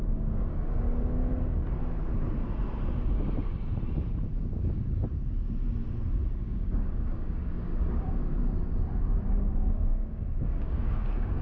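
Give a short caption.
BMW M140i's 3.0-litre turbocharged straight-six heard from inside the cabin, pulling hard with revs rising and falling through the bends and gear changes. Steady road and tyre noise lies underneath.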